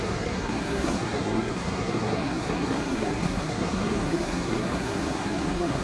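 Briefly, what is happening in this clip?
Train running through a station: a steady rumble with several whining tones, slowly growing louder.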